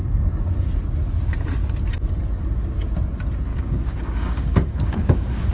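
A car's engine and road rumble heard from inside the cabin as it drives slowly, a steady low rumble. A few short knocks come near the end.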